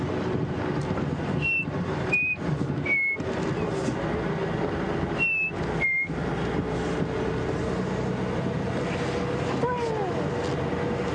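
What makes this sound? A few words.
bird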